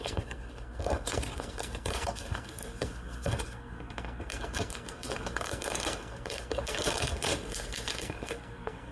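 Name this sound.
advent calendar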